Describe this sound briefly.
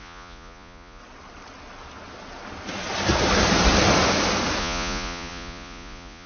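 Wind buffeting the camera microphone outdoors: a faint hiss.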